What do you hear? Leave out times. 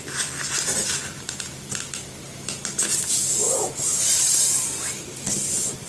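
Paper being folded by hand into a paper airplane: faint rustling and crinkling.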